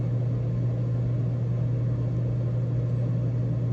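RV air conditioner running on inverter power from the batteries with its compressor on: a steady low hum under an even rush of air.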